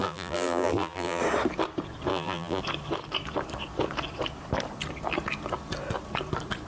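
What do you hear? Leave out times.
Close-miked mukbang eating of spicy malatang with wide potato noodles: continuous wet chewing and mouth smacks, with louder bites and slurps of the noodles now and then.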